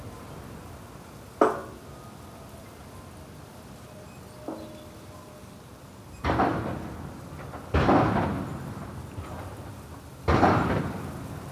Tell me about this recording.
Sounds of a pier being demolished near the entrance to the Terminal Island Prison and Deportation Center. Charlie Manson was held here for a brief period of time before being sent to Folsom State Prison.